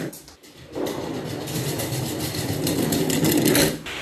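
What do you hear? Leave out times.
Rubber-band-powered car with CD rear wheels running across a laminate floor as its wound rubber band unwinds.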